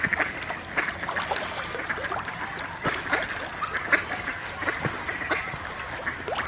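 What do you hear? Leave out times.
A large gathering of ducks and geese calling together: a steady chatter of many short, overlapping calls.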